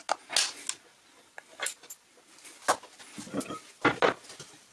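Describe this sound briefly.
Small metal clicks and clinks as steel washers and a small drill-press vise are handled on a wooden board.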